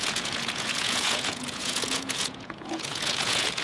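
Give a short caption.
Thin clear plastic carry bag crinkling and rustling in irregular bursts as plastic takeout containers are lowered into it, with a few sharp clicks.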